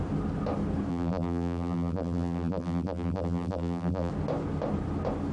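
Chalk writing on a chalkboard: a run of short, sharp taps and scratches as each letter is struck, about two a second.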